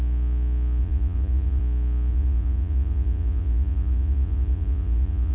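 Steady low electrical hum on the recording, with a faint mouse click about one and a half seconds in.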